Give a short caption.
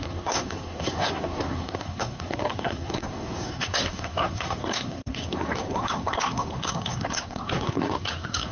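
Close-miked chewing and crunching of a fried chicken and rice cake skewer: irregular small crunches and wet mouth clicks, with a faint steady low hum underneath.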